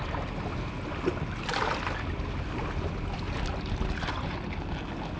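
Steady wind blowing on the microphone over lapping river water, with a short louder rustle about one and a half seconds in.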